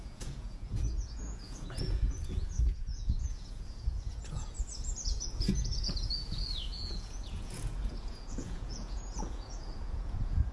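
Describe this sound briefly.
Birds chirping and singing in short, quick phrases over a steady low rumble. A few sharp knocks stand out.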